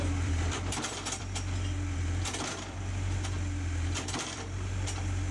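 Case backhoe loader's diesel engine running steadily, with a scatter of sharp clicks and knocks over it.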